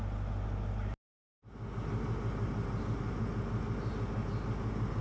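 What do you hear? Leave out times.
Class 43 HST power car diesel engines running with a steady low drone as the train draws slowly along the platform, growing steadily louder as the leading power car approaches.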